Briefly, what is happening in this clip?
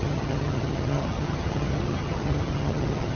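Iguazú Falls: the steady, dense rush of a huge volume of water pouring over the falls, heaviest in the low end.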